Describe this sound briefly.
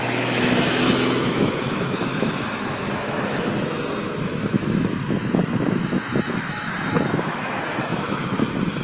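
Roadside traffic.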